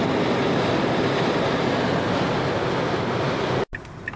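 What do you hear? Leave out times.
Car cabin noise at highway speed: a steady rush of road and engine noise.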